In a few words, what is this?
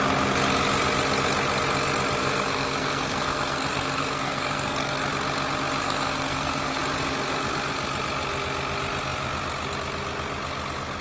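tractor engine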